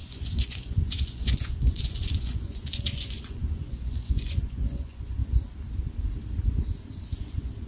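Wet nylon cast net crackling and rustling as it is gathered and shaken out on a muddy bank, with a low rumble underneath. The crackling falls away about three and a half seconds in, leaving a faint steady high buzz and a few faint chirps.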